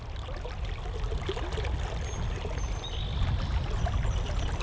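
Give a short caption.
Fast-flowing trout stream running around a wading angler's legs, with scattered small splashes as a hooked trout is brought in by hand.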